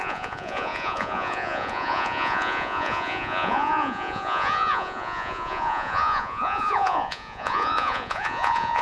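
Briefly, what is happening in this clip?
A crowd of parents and children at a youth softball game shouting and cheering, many voices overlapping, after a quieter stretch of scattered talk.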